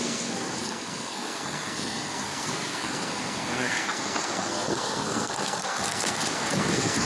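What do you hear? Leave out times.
City street traffic.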